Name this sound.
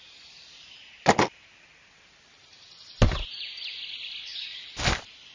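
short sound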